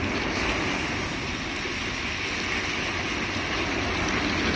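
Heavy diesel machinery running steadily: a low engine rumble under an even hiss, growing a little louder near the end.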